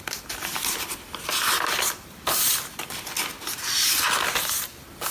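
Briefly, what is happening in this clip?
Pages and tucked-in cards of a handmade paper junk journal being turned and handled: irregular rustling and swishing of paper, some strokes sharper and louder than others.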